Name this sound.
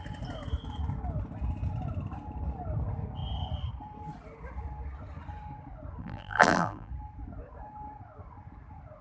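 crowd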